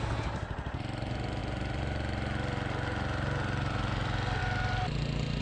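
Small petrol engine of a Toro walk-behind reel mower running steadily while the mower is pushed along. The engine note changes abruptly about a second in and again about five seconds in.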